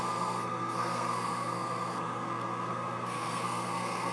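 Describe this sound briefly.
Boley 8mm watchmaker's lathe running with a steady motor hum while a hand file rasps against the spinning SM45C steel workpiece in repeated strokes.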